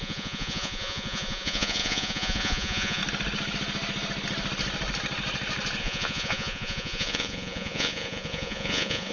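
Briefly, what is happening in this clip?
Governed GP-class racing lawn mower engine running steadily at one even pitch, with scattered low thumps and a few sharp knocks.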